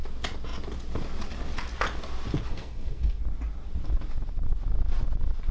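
Bedding rustling with scattered short scuffs and taps as a person shifts his weight across a bed, over a steady low rumble that is the loudest thing throughout.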